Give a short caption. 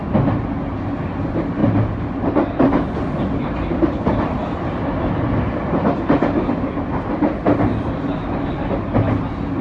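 Electric train running on the line, heard from inside the car: a steady rumble of wheels and running gear with a low hum.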